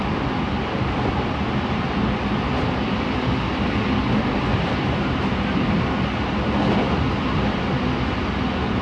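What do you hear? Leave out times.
Train running at its top speed of 120 km/h, heard from inside the passenger car: a steady rumble of wheels on rail with a low hum underneath.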